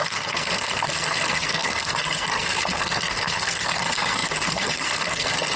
Mosebacke Torg, Fontänen 1m
The Fountain 1m at Mosebacke Torg for World Listening Day.